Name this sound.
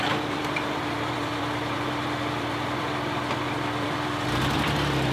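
off-road vehicle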